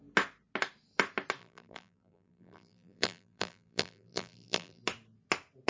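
Fingertip tapping on the plastic bezel of a Sony Vaio laptop's display: a quick, uneven burst of sharp taps in the first two seconds, then a pause, then steady taps about two and a half a second.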